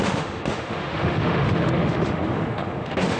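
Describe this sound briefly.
Aerial firework shells bursting in quick succession.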